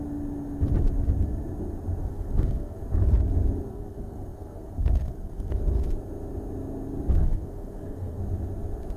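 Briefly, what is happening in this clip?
Lamborghini Gallardo's V10 engine heard from inside the cabin while driving, over a low rumble of road noise. The engine note holds steady.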